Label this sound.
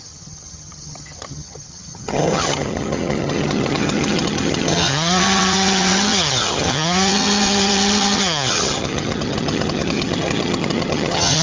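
chainsaw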